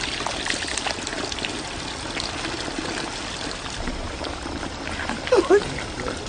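Spring water pouring steadily from the spouts of a metal standpipe and splashing onto the wet ground and boards, running over hands and, near the end, into a plastic bottle held under a spout.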